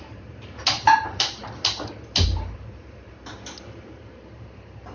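Gas stove being lit: a quick run of about six sharp igniter clicks, the last with a low thump as the burner catches, then two fainter clicks.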